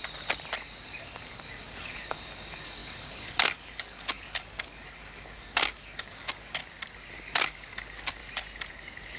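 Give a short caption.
Single-lens reflex camera shutter firing again and again.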